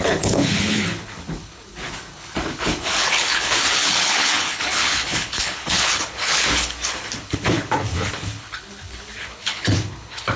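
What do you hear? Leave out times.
A large Carraro 047702 seal being handled by hand on a paper-covered table: rustling and rubbing, with scattered light knocks and thuds as it is picked up, turned and set down.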